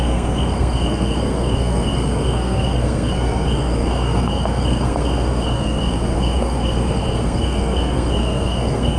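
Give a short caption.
Night insects, crickets among them.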